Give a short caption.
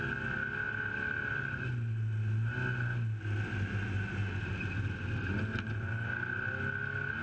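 Off-road race truck's engine running hard under load, heard from the hood.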